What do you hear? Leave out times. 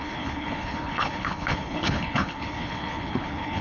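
Kitchen knife cutting fresh ginger root on a bamboo cutting board.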